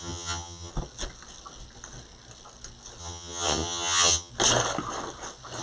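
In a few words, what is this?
deco mesh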